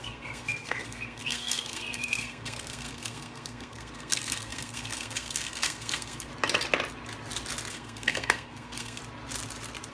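Clear plastic zip-lock bag rustling and crinkling as it is opened and the small plastic parts inside are handled, with a few sharp clicks of hard plastic pieces knocking together, the loudest about two thirds and three quarters of the way through. A steady low hum runs underneath.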